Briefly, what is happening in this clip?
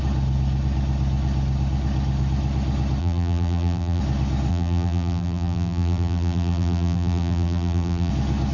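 Freshly built Rover V8 firing up for the first time.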